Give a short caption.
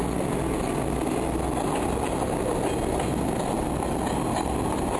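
DSG-class diesel shunting locomotive passing close by, its engine running steadily with a deep hum and rumble.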